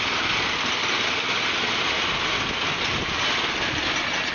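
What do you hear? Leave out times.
Small engine running steadily under load, driving the steel rollers of a sugarcane juice press as cane is fed through.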